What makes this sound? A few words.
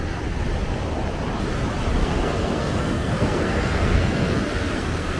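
waves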